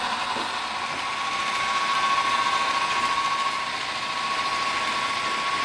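Model railway diesel locomotive pulling a short freight train along the track: a steady running whir with a thin, steady high whine.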